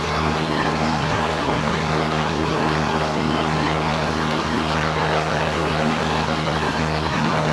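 CGS Hawk ultralight's engine and propeller running steadily in flight: a constant drone with an even rushing noise over it.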